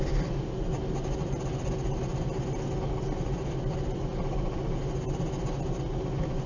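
A 2B graphite sketching pencil scratching on sketchbook paper in short shading strokes, over a faint steady low hum.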